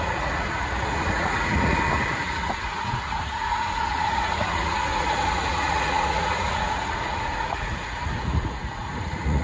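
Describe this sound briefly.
Steady vehicle noise.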